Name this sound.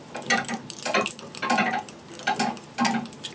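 serving tool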